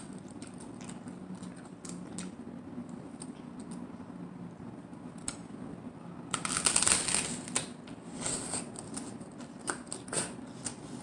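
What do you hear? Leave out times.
Hard-shell taco being eaten close to the microphone.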